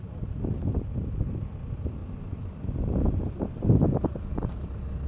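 An engine idling with a steady low rumble and wind on the microphone. There are irregular louder surges from about halfway through.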